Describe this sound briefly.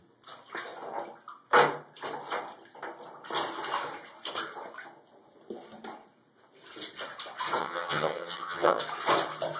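A dog splashing and pawing about in shallow water in a bathtub, in irregular bouts of sloshing and knocks.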